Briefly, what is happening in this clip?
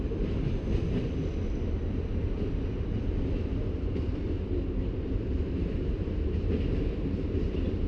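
Freight cars of a CN manifest train, autoracks and a tank car, rolling steadily past: a continuous low noise of steel wheels running on the rails.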